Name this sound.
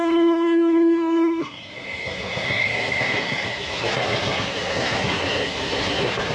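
train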